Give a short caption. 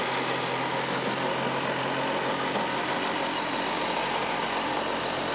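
1988 Kawasaki JS550 stand-up jet ski's two-stroke twin engine idling steadily.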